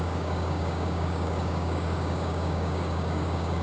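KiHa 40 diesel railcar's engine idling while the train stands, a steady low hum heard inside the passenger cabin.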